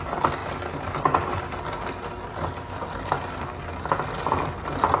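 Electric hand mixer running steadily, its beaters whipping a thick chocolate frosting of confectioners' sugar, cocoa, butter and milk in a glass bowl, with a few short sharp knocks along the way.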